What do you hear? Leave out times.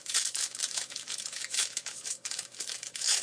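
Foil trading-card booster pack wrapper crinkling and being torn open.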